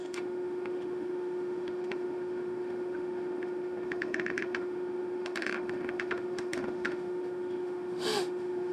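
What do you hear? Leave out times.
Steady hum from the powered mini CNC pen plotter.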